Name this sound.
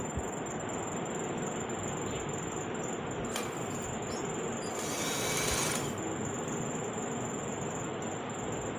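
sewing machine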